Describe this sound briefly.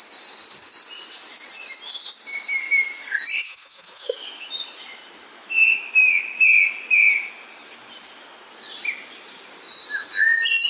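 Several songbirds singing: overlapping bursts of fast, high trills and chirps.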